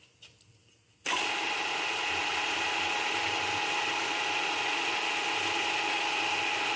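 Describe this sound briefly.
A Giddings & Lewis radial drill's 5 hp motor and spindle drive is switched on with a sudden start and runs with a steady whine. It is switched off and winds down, falling in pitch, with two sharp clicks.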